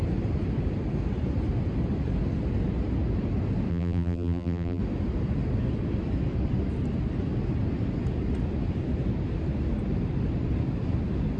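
Loud, steady low rumble with no distinct events, starting abruptly at the beginning.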